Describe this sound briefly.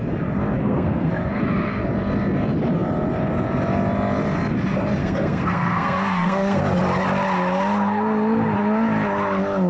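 Lada saloon rally car's four-cylinder engine revving hard as it slides through a turn on concrete.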